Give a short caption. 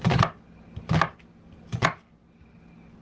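Kitchen knife chopping on a cutting board.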